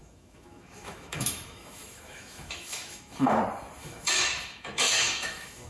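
A few sharp knocks and clunks of hardware being handled while a large rear wing's upright bracket is fitted to a car's boot lid, the loudest about halfway through and two more close after it.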